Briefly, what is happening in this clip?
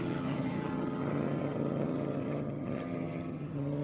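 Sport motorcycles, among them a Suzuki SV1000 V-twin, passing one after another through tight curves. The engines rev up and down as the riders shift and accelerate out of the corners, with short lulls between passes.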